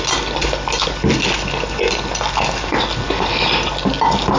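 Hard-boiled eggs being peeled by hand over ceramic plates: irregular small clicks and crackles of shell breaking off, with fragments dropping onto the plates.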